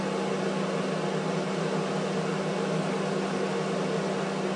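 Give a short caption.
Steady hum of a bathroom exhaust fan, a low drone with a fainter higher tone above it and an even airy hiss.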